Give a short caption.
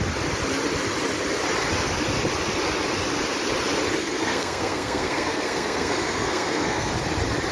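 Wind buffeting the microphone outdoors: a steady rushing noise with an uneven, gusty low rumble.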